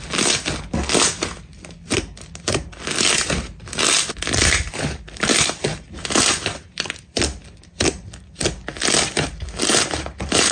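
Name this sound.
slime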